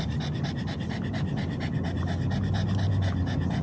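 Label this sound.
dog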